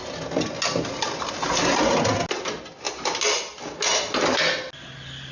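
Tin snips cutting through the thin sheet-metal heat shield on an exhaust catalytic converter, with a series of sharp snips and crunching, tearing metal as the shield is cut and pulled away. About five seconds in this gives way to the steady hiss of an oxy-acetylene torch flame.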